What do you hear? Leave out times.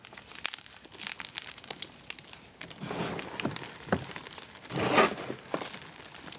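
Hands crushing and crumbling blocks of fresh and reformed gym chalk: continuous crunching and crackling of powdery chalk breaking apart.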